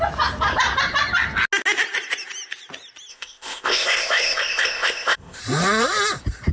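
A person laughing in quick repeated bursts, with a short pause in the middle.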